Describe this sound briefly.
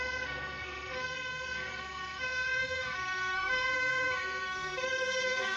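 Fire engine's two-tone siren alternating evenly between a high and a low note.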